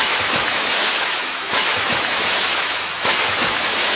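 Museum flash-flood exhibit sending a loud rush of water down a rock canyon. It starts suddenly and surges again twice.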